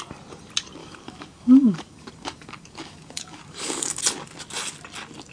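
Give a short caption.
Close-up eating sounds: crunching, chewing and sharp crackles of cooked prawn shells being peeled and bitten.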